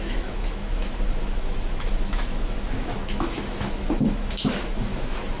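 Scattered light clicks and taps of forks against plates, with soft eating sounds, as noodles are twirled and eaten; a steady low hum runs underneath.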